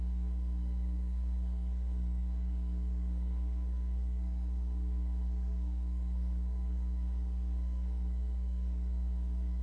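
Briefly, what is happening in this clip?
Steady low electrical hum with a faint buzz and hiss, unchanging throughout; no sound of the paint roller can be made out.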